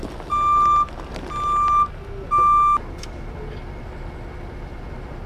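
A ten-wheel dump truck's back-up alarm beeps about once a second, four beeps that stop a little over two and a half seconds in as the truck comes out of reverse. Its diesel engine keeps running underneath, and a short click comes just after the last beep.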